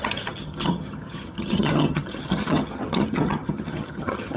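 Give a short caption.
Irregular clicks, knocks and rubbing of a plastic fuel pump module and its lock ring being handled and worked into the top of a fuel tank by gloved hands.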